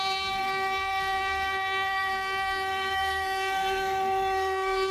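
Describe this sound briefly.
Train horn sounding one long, steady blast.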